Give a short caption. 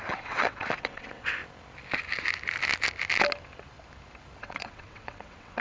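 Handling noise on a Blade 350QX quadcopter's onboard camera.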